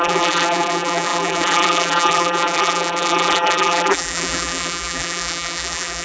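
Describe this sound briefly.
Horizontal metal-cutting bandsaw cutting through a bundle of four square steel tubes.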